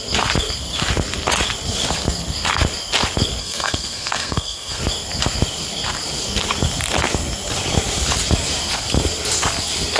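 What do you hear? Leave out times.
Footsteps on a dirt path, an uneven series of short crunching steps, over a steady high chorus of crickets.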